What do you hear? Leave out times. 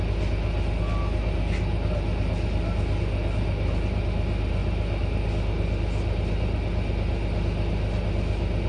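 Orion VII hybrid transit bus with a Cummins ISB inline-six diesel engine idling steadily, a constant low rumble with a steady hum over it.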